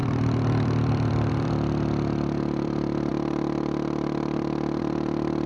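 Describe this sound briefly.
Single-cylinder engine of a 2021 Husqvarna 701 Supermoto with a Wings aftermarket exhaust, running under way at steady road revs.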